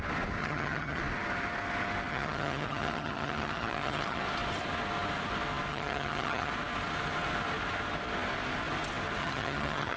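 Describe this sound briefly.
Steady industrial machinery noise at a continuous casting machine.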